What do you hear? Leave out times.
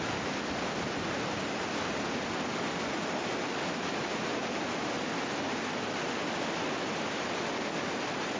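The Niagara River's Class 6 whitewater rapids make a loud, steady rush of churning, breaking water.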